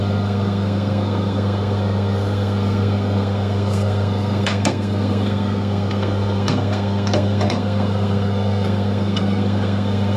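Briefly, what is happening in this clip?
Steady hum of a metal lathe in the shop, with sharp metal-on-metal clinks of a spanner and tooling as a taper mandrel is set up between centres.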